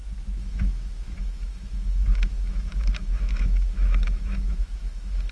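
A steady low rumble, with a cluster of light clicks and rustles from about one and a half to four seconds in.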